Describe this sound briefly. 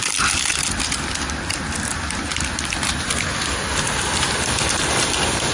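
Wood fire crackling under a kadai of instant noodles cooking.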